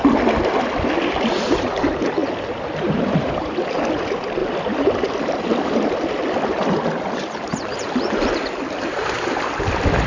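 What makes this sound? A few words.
river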